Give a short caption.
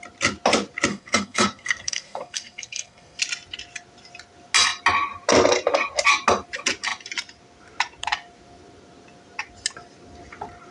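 Screwdriver clicking and scraping on the small screws of a toy brake van's chassis, with light clicks and clatter as the parts are handled.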